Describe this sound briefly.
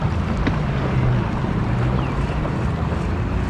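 Steady wind noise on an action camera's microphone over gently lapping shallow sea water.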